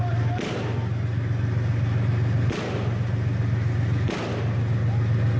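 Tank's diesel engine idling with a steady low drone. Three sharp bangs cut through it, about a second and a half to two seconds apart.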